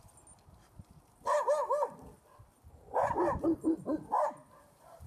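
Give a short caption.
Dogs barking in short, scattered bouts.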